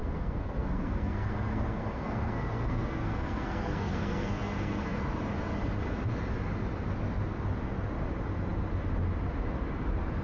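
Steady city-street traffic noise, vehicles running past with a faint low engine hum, and one short click about six seconds in.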